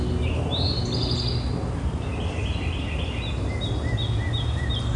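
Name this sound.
songbird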